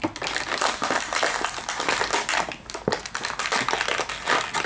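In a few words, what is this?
plastic wrapper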